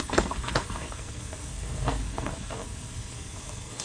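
A plastic gallon jug of lane oil being handled and shaken before pouring: faint light knocks and clatter, a cluster in the first second and a few more around two seconds in.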